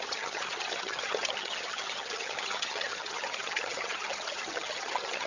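Mountain stream rushing over rocks, a steady, fairly faint water noise that fades in at the very start.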